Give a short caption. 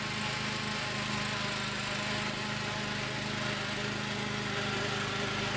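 Riding lawn mower's small engine running steadily under load as it tows a car up a slope, with a high buzz.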